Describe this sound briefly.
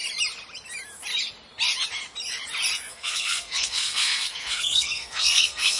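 Parrots squawking and chattering, many shrill calls overlapping densely, with a few short lulls.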